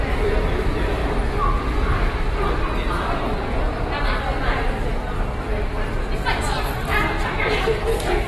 Central Park Station, Kaoshiung City - Walking through the station
Walking through the station